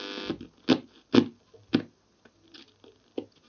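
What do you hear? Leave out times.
Grundig 2140 valve radio's loudspeaker on shortwave while the dial is tuned across the band: short snatches of stations and noise come and go.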